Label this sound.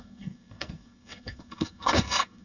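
clicks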